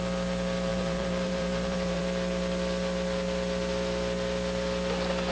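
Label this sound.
mains hum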